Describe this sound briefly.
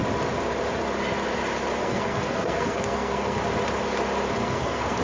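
Jeep Wrangler JK's engine running steadily.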